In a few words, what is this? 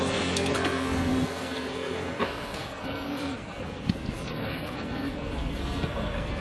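outdoor ambience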